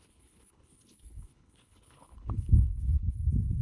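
Wind buffeting the microphone outdoors: a low, gusting rumble that comes in about two and a half seconds in after a nearly quiet stretch.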